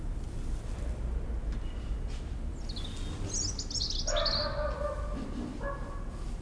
A Robin in the backyard, evening ambience
(Sony PCM D50, DPA4060)
Köln, Deutschland